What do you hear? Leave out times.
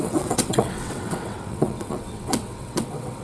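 Light clicks, taps and knocks of a small painted bust on its wooden plinth being handled and turned in the hands.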